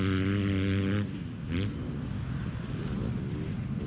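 Piranha P190 pit bike's single-cylinder four-stroke engine held at steady high revs. About a second in the throttle is shut, and the engine drops back to lower, uneven revs.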